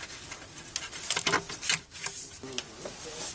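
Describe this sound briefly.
Irregular clicks, taps and rustles of hands working the rubber hoses, plastic clips and intake runners of a car's intake manifold, with about ten sharp knocks spread unevenly.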